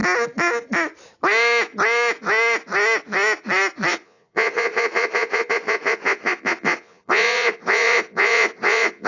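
Lodge Creek Calls "Drake Brake" duck call blown to imitate nasal hen duck quacks. It goes in four runs: slower quacks in the first, second and last runs, and a fast string of short notes, about seven a second, in the third.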